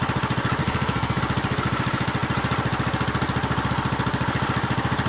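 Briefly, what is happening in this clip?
Small engine of a motorized outrigger fishing boat running steadily, a loud, even drone that doesn't change.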